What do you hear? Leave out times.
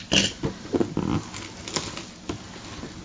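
Plastic shrink-wrap being torn and crumpled off a cardboard box.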